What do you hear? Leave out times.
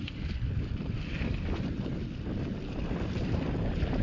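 Wind buffeting the action camera's microphone over the rumble of a hardtail cross-country mountain bike rolling fast down a loose gravel and rock trail, with scattered clicks and rattles from stones and the bike.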